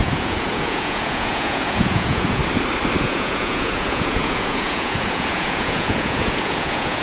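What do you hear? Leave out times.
Shallow surf washing in over wet sand at the water's edge: a steady rush of foaming water.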